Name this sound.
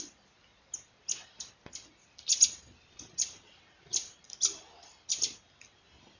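tanager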